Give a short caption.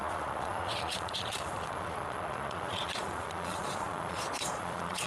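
Ramrod being worked down the barrel of a Thompson Center Hawken muzzleloader to seat the patched lead ball on the powder charge. It gives a few faint ticks.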